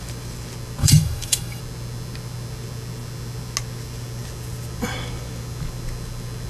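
Channel-lock pliers and a flat-bladed tool clicking against a metal butt hinge while prying at its button-tip cap: one sharp metallic knock about half a second in, then a few lighter clicks and a short scrape.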